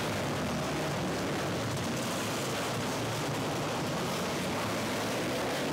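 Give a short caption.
Several winged micro sprint car engines racing on a dirt oval, running loud and steady as the cars pass close by one after another.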